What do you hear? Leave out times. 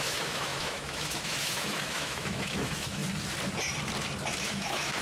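Plastic rustling and crinkling in irregular swishes as a large black plastic bag is handled and shaken out.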